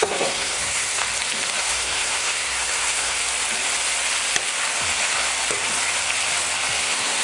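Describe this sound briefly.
Chopped onion tipped into hot oil in a kadai, sizzling steadily as it fries, while a metal ladle stirs it with a few scrapes and a click against the pan.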